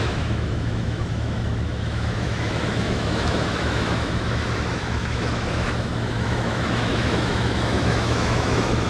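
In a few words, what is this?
ocean waves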